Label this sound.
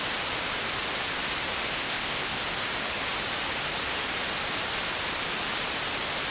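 static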